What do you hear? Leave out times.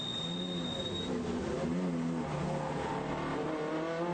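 Alfa Romeo race car's engine at racing speed, revving up through the gears with the pitch dropping sharply at each change.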